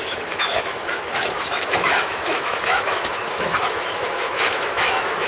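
Czechoslovakian wolfdogs play-fighting: a scuffle of many short scrapes and taps from their paws on grass and gravel, with small sounds from the dogs themselves.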